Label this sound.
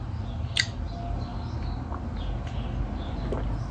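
water bottle lid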